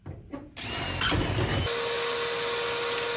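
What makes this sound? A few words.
drill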